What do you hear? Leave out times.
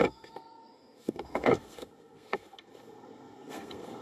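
Handling noise from a handheld phone.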